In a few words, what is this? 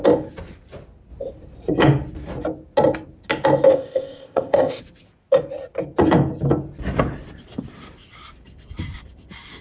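wood lathe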